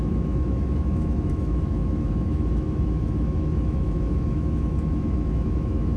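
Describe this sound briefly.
Boeing 737-400's CFM56-3 jet engines heard from inside the cabin, spooling up.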